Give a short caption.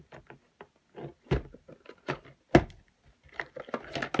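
A VHS cassette in its plastic clamshell case handled on a wooden table. There are several sharp plastic clacks and knocks against the wood as the case is turned over and opened, with light scraping and rattling in between.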